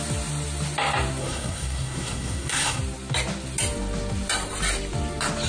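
Steel spatula stirring chopped ridge gourd in a steel kadai, with sharp clicks and scrapes of metal on the pan at irregular intervals, over the sizzle of the vegetables cooking with the freshly added water.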